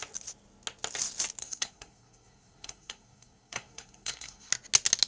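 Handling noise as a bundled black Zune sync cable is unwrapped and uncoiled: irregular rustles and light clicks, with a quick run of sharp clicks about four and a half seconds in.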